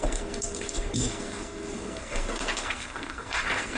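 Hands handling the cardboard card boxes with two light knocks, then a printed paper sheet rustling as it is picked up and held out.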